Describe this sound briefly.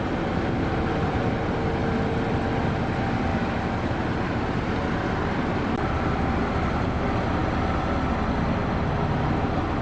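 Diesel engines of a road roller and a motor grader running steadily under load while grading and compacting gravel.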